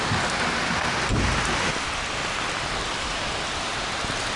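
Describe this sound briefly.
Steady rain falling.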